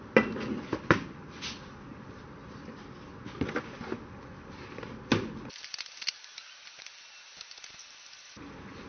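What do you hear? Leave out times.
Tools and metal parts being handled on a workbench: a few sharp, irregular knocks and clinks.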